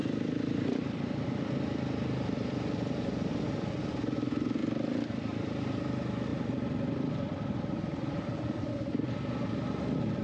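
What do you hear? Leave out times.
Motorcycle engine running steadily while riding at a constant speed on the road, with an unbroken hum and no sharp revving.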